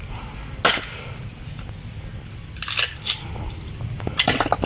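An axe strikes a log round on the chopping block about a second in, one sharp crack as the wood splits. It is followed by a few lighter wooden knocks and a quick cluster of clatter near the end as the split pieces are handled and thrown onto the woodpile.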